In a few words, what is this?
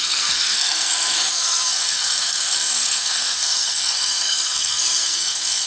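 power tool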